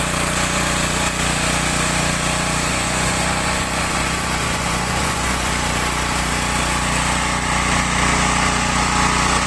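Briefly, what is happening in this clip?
Small petrol engine running steadily at constant speed, driving the fan of a rice winnowing machine.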